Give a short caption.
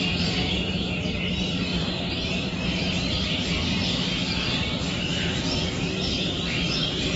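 Many birds chirping and calling at once, a dense chorus of overlapping high chirps, over a steady low hum.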